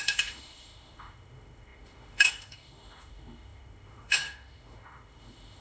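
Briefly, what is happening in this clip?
A metal spoon clinking against a ceramic bowl as it stirs and scoops a sauce.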